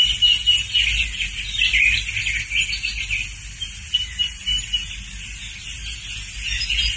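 Birds chirping and singing: many short calls and a few thin, held whistles, over a faint hiss.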